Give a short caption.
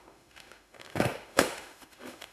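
Hands handling plastic toys and packaging: irregular crinkling and rustling, broken by a handful of sharp clicks or knocks.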